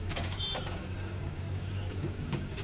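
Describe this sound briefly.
Busy street-food stall background: a steady low hum under scattered short clicks and knocks.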